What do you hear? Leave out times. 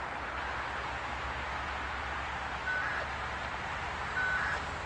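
Canadian Pacific empty unit coal train passing.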